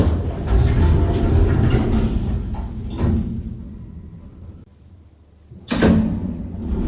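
Old passenger lift: a bang as its doors shut, then the car running with a low rumble that fades away over a few seconds. About six seconds in there is another sudden clunk and the low rumble starts again.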